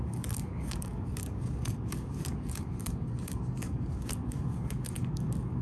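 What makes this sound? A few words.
sticker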